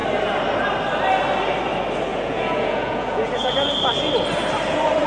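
Voices talking in a large sports hall, with a short, steady, high whistle-like tone a little past halfway.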